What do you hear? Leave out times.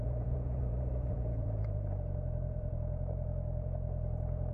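Honda CB650F's inline-four engine running at low revs, heard from on the bike as it rolls downhill.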